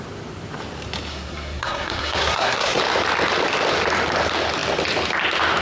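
Crowd applauding: scattered clapping begins about a second in and swells to full, dense applause about two seconds in.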